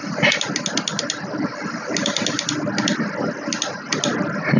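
Computer keyboard keys tapped in several quick bursts of clicks, from entering a margin value into a field. A short, louder, low thump sounds near the end.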